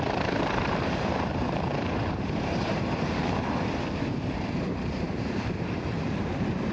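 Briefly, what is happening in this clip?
Bell 407 helicopter with a Rolls-Royce turboshaft engine in flight, its main rotor and turbine making a loud, steady drone.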